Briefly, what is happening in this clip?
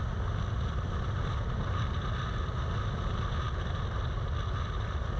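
Yamaha MT-07's parallel-twin engine running steadily at highway cruising speed, mixed with the rush of wind over the bike and the mounted camera.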